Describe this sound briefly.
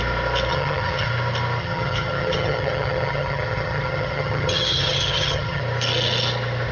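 Bench grinder motor running with a steady hum while a homemade dressing tool is worked back and forth across the grinding wheel, dressing its face. The scrape against the wheel comes and goes in hissing rasps and ticks.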